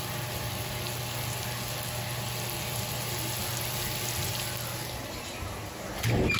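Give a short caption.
Butter melting and faintly sizzling in a wok over a steady low hum.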